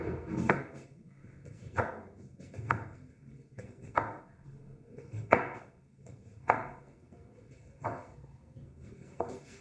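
Kitchen knife slicing a vegetable on a plastic cutting board, the blade knocking on the board with each slow slice, eight strokes a little over a second apart.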